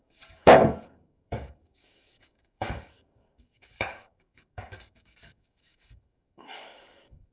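Wooden parts of a dismantled chair knocking and thudding against each other and the floor as they are handled: about six separate knocks at uneven intervals, the first one the loudest.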